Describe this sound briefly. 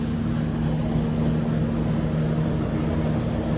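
Surf boat's engine running at speed under way, with heavy wind buffeting the microphone and water rushing past the hull.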